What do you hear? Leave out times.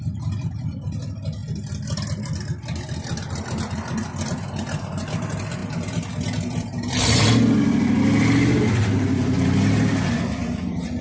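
1960 Buick's straight-piped 401 nailhead V8 idling.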